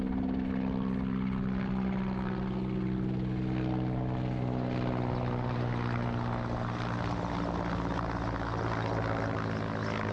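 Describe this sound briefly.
Steady, loud propeller hum made of several stacked tones that drift slowly in pitch.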